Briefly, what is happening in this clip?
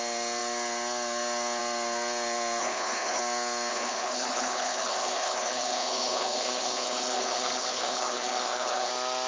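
Allis-Chalmers 410 garden tractor engine running steadily while driving its rear rototiller, its pitch sagging briefly a few times.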